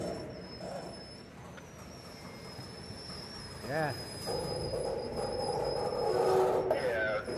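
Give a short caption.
Freight cars of a long train rolling past close by, wheels clicking steadily over the rails.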